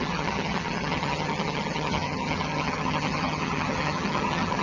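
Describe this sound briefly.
A 5.5 hp petrol engine running steadily, driving a horizontal screw-type pellet extruder as it presses out feed pellets.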